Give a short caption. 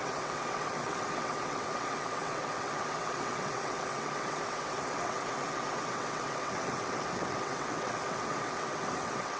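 Steady drone of an idling bus engine.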